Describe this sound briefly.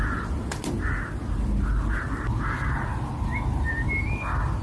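Crows cawing.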